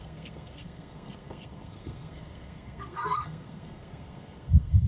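Southern screamer giving one loud, honking call about three seconds in. Near the end a short burst of low thumps is louder than the call.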